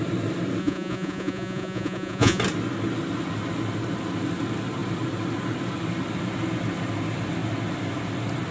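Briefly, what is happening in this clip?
Steady fan-like hum in a kitchen.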